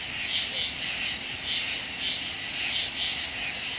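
A chorus of night insects calling outdoors, their rasping calls coming in short overlapping pulses about twice a second.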